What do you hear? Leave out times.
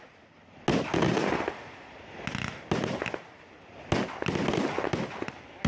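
Consumer firework cakes firing shot after shot.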